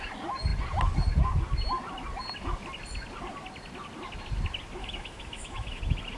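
Wild bird calls: short rising calls repeated about twice a second over a steady, high, fast trill, with low rumbles that are loudest between a half and one and a half seconds in, and a single sharp click.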